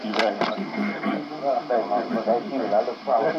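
Speech: men talking in conversation, the audio thin and lacking bass and treble.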